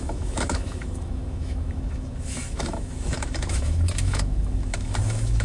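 Food packaging being handled in a car: scattered light clicks and soft rustles of a paper bag and a paper cup, over a low steady cabin hum.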